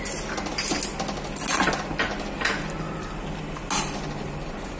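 A spoon stirring thick chocolate pudding in a stainless steel saucepan: quiet scrapes with a few light clicks against the pan, the sharpest a little before four seconds in.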